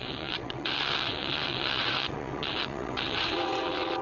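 Diesel locomotives leading a freight train, their engines rumbling as the train approaches. About three and a half seconds in, the locomotive's multi-chime air horn starts and is still sounding at the end.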